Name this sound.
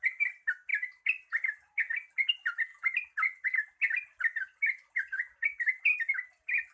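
bulbul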